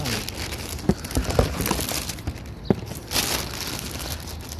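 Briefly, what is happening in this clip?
A bag rustling and being handled right against the microphone, with scattered sharp knocks.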